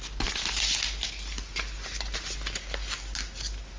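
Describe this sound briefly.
Sheets of paper-backed vinyl sticker material handled and shuffled on a desk.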